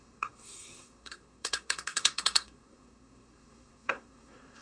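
Small clicks and clinks of powder-reloading gear as a rifle powder charge is tipped back into the scale pan to check for spilled powder: a click, a short hiss, then a quick run of about ten clinks around the middle, and a single click near the end.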